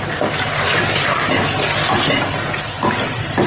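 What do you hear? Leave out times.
Wooden spatula stirring mutton in an aluminium karahi, scraping and knocking against the metal pan several times over a steady sizzle of the meat frying in its masala, the dish cooked down nearly dry.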